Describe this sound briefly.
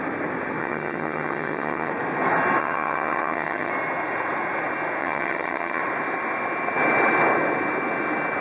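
Helicopter turbine and rotor noise heard inside the cabin: a steady, dense drone with a faint whine.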